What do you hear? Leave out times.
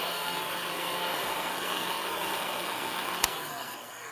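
Electric heat gun running steadily, its fan blowing hot air onto heat-shrink tubing over a soldered wire splice.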